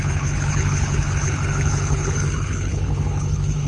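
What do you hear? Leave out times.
Pickup truck engine running at a steady low idle, its deep hum holding for most of the stretch and changing suddenly a few times, with people's voices in the background.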